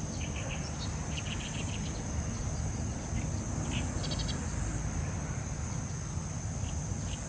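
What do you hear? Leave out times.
Insects calling in a steady, high-pitched drone, with short pulsed chirring bursts coming and going several times, over a low background rumble.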